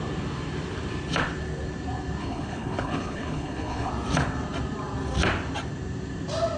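A kitchen knife chopping on a plastic cutting board, making three sharp knocks a few seconds apart, the last one loudest, over a steady background hum.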